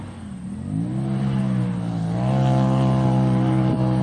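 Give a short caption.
Polaris side-by-side UTV engine revving hard over and over, its pitch climbing and falling with each throttle burst.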